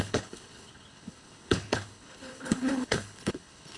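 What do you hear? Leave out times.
A machete blade chopping and shaving a bamboo stick against a log, making sharp, irregular knocks one or two at a time with pauses between.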